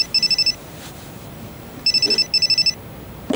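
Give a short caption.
A telephone ringing in a repeating double-ring pattern.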